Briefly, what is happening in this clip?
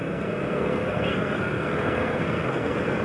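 Motorcycle engine running on the move.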